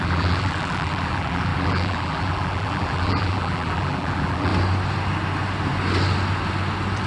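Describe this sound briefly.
Straight-piped New Holland 8970 tractor's six-cylinder turbo diesel working under load while pulling a square baler.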